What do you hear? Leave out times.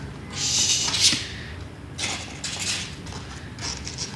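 Kittens' paws scrabbling on the creased lining of a cardboard box, making irregular bursts of rustling and scratching with a few light clicks.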